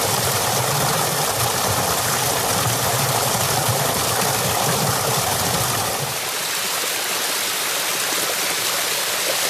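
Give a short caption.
Rushing river water, a steady flow.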